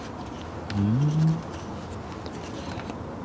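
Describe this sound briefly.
Plastic clicks and papery rustling as a pleated cabin air filter is handled and pressed into its plastic cassette frame.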